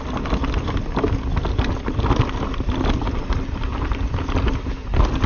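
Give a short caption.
Mountain bike descending a rocky dirt trail: a steady rush of tyre and trail noise with constant rattling and clatter from the bike over rocks and roots, and wind on the microphone.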